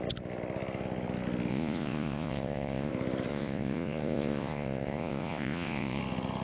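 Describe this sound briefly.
Top-handle chainsaw idling steadily, revved up and let back down in short bursts.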